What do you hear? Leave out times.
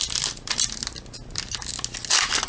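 Plastic trading-card pack wrappers being torn open and crinkled by hand, in several bursts of tearing and rustling with quiet gaps between.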